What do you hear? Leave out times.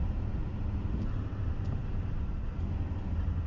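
GMC Denali plow truck running, a steady low rumble of engine and drivetrain.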